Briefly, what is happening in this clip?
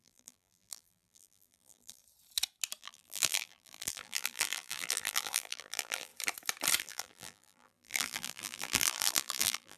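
Glittery plastic wrapper of a Mini Brands capsule ball being torn and peeled off, crinkling and crackling. It comes in two short bursts.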